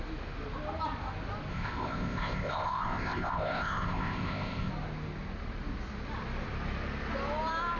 瑞芳區龍興里, New Taipei City - in front of the coffee shop